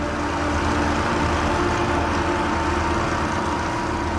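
Snowmobile engine running steadily while travelling over sea ice: an even drone with a thin, steady whine above it.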